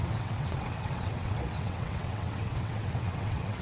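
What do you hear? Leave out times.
Steady outdoor background noise beside a lotus pond: an even hiss over a low hum.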